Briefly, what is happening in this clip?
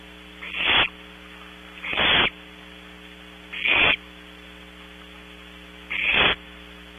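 Barn owl owlets giving short rasping hiss calls.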